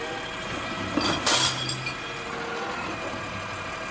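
Automated side-loader garbage truck running while its hydraulic arm tips a wheeled trash cart into the hopper; about one and a half seconds in, the cart's contents fall in with a sudden loud crash and clatter.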